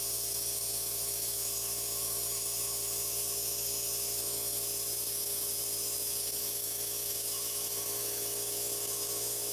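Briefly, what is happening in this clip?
Sandblasting gun in a blasting cabinet blasting abrasive at a rusted steel wrench to strip the rust: a loud, steady hiss of compressed air and grit that runs without a break.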